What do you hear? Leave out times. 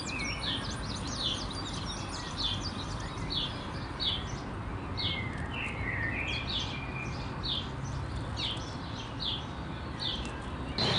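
Outdoor nature ambience of birds chirping in many short repeated calls.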